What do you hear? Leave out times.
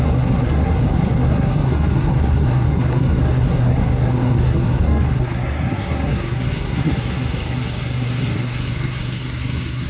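Engine running steadily with a strong low hum.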